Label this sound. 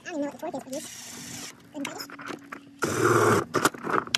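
power tool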